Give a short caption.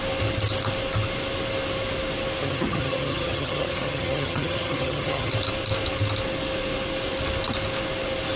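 Typing on a computer keyboard: irregular keystroke clicks in short runs, over a steady faint hum.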